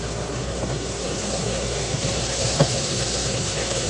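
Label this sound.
frying steak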